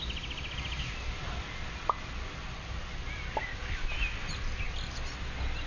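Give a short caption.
Songbirds singing.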